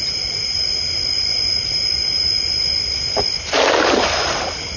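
Steady high-pitched chorus of insects. About three and a half seconds in comes a brief noisy rush of sound, about a second long, which is the loudest thing heard.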